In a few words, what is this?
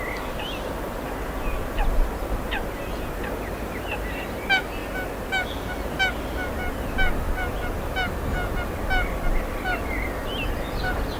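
goose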